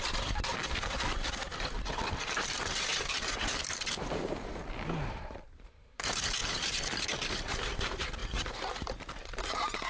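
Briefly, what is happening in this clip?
Hand ice saw scraping back and forth across a large block of lake ice in repeated strokes.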